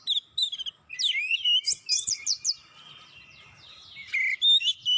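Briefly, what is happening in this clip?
Oriental magpie-robin singing.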